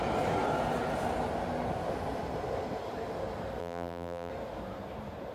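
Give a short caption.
BART Fleet of the Future electric train pulling out of a station.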